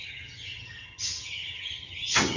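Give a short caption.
A roti being handled on a hot tawa over a gas stove: rustling and scraping as it is turned and pressed down with a cloth.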